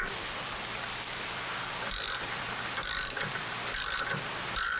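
A threaded fitting being turned out of a spring-type air brake chamber: a couple of sharp metallic clicks near the start, then short creaking squeaks about once a second as the threads turn, loosening a part that holds back the chamber's spring force.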